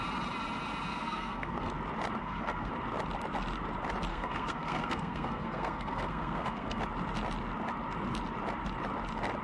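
Steady loud rushing noise from a racer moving along a towpath, picked up by a camera they carry, with quick irregular clicks starting about a second in.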